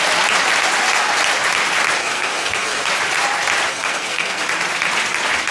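Audience applauding, with distinct claps standing out about three times a second.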